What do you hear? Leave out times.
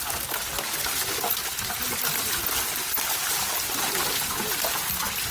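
Shallow pond water splashing and trickling as fish are worked out of a hand-held net, with many scattered light knocks and slaps.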